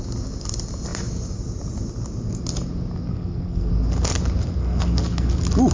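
Crinkling and rustling of a foil-lined freeze-dried meal pouch being handled, with scattered light clicks and crackles, and a brief pitched squeak about five and a half seconds in.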